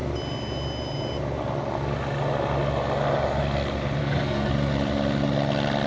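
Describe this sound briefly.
Air ambulance helicopter flying in to land, its engine and rotor running steadily with a low pulsing rotor beat.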